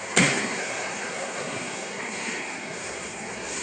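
A single sharp thump about a third of a second in, followed by a steady murmur of hall noise with faint voices.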